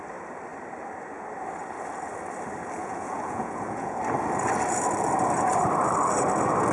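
Bombardier FLEXITY Classic low-floor tram approaching on its rails, its running noise growing steadily louder over several seconds.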